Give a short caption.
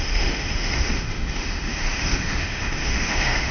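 Dog sled runners hissing steadily over snow as the husky team pulls the sled along.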